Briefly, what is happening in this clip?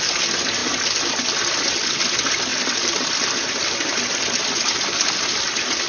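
Pump-fed sluice box running.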